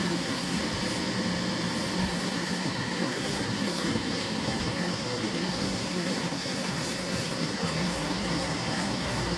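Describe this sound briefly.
Spray booth extractor fan and airbrush compressor running, a steady loud rush of air.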